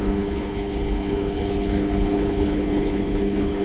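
Steady electrical hum at a low level, several unchanging tones held without a break.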